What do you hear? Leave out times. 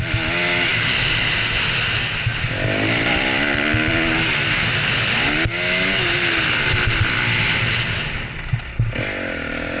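Honda CRF250R four-stroke single-cylinder motocross engine revving up and dropping off again and again as it is ridden around a dirt track. Rushing noise and sharp knocks and clatter run under the engine.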